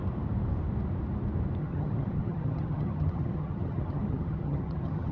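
Steady low rumble of a car heard from inside the cabin: road and engine noise.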